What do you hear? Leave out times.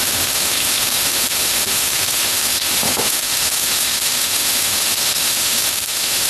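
Sliced pork and onion sizzling steadily in a frying pan as they are stir-fried with long cooking chopsticks, with a few sharp knocks of the chopsticks against the pan.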